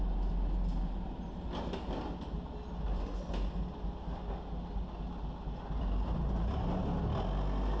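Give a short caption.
Old Yale forklift engine idling with a steady low rumble, with a few sharp metallic knocks and clanks.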